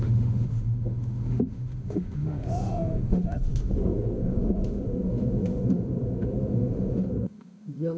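Motor hum on a bass boat while a fish is netted. A wavering, voice-like call comes about two and a half seconds in, and a steady higher whine starts about a second later and cuts off suddenly near the end.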